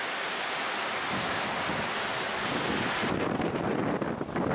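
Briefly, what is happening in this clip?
Storm-force wind rushing through dense shrubs and trees, leaves thrashing, with gusts buffeting the microphone.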